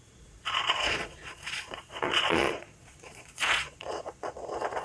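Handling noise: irregular rubbing and scraping as multimeter test leads and an AA battery are moved about and set down on a wooden desk, loudest about two and a half seconds in.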